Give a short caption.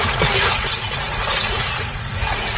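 Lionesses growling as they feed on a buffalo kill.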